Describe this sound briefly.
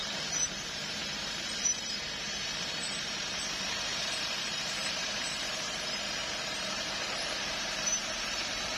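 Diesel engine of a Cat crawler bulldozer running steadily under load as it pushes soil.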